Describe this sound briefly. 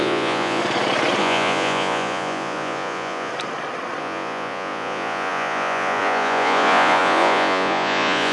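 Road traffic: a steady hum, with several passing vehicles swelling up and fading away.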